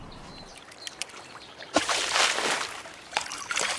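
A frog leaps into shallow water with a sudden splash about two seconds in, followed by small trickles and drips.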